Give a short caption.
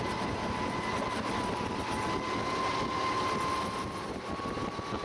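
Sodikart rental kart's engine heard onboard at racing speed, mixed with the engines of the karts running just ahead.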